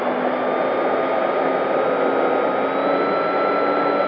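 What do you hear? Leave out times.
Electric motor and propeller of an FMS P-40B Tomahawk RC plane whining in flight, heard from a camera on the airframe.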